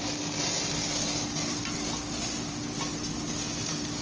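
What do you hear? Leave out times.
Pork ribs sizzling and crackling on a hot gas grill as basting sauce is spooned over them and drips onto the grates and flames.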